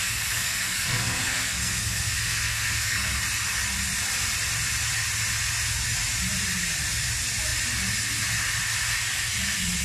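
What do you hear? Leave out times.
Hand-held plasma cutter cutting through 20 mm mild steel plate.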